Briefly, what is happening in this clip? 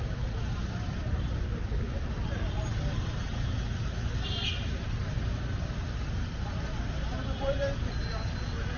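Busy street ambience: a steady low rumble of road traffic with people talking in the background.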